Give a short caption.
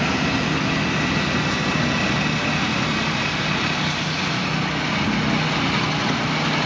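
Small gasoline engine of a Norwood Frontier OS-27 manual bandsaw mill running steadily between cuts, with the blade out of the log.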